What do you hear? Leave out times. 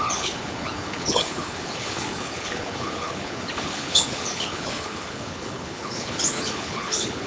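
Birds calling in the canopy.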